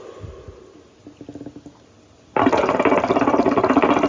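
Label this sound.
hookah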